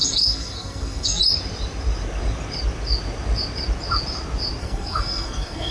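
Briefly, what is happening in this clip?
Songbirds in coastal rainforest singing, many short high chirps and whistled notes repeating one after another, over a low background rumble.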